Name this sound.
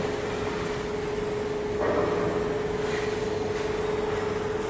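rolling mill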